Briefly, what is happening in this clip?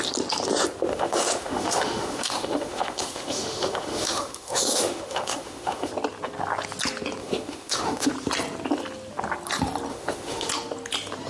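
Close-miked chewing and biting of braised pork (lechon paksiw) and rice: a run of short wet mouth clicks and smacks.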